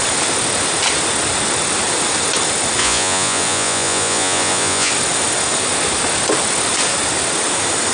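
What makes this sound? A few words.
knocking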